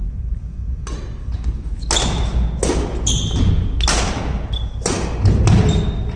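Badminton doubles rally: racket strings striking the shuttlecock about once a second, with short sneaker squeaks and thuds of players' feet on the wooden court floor.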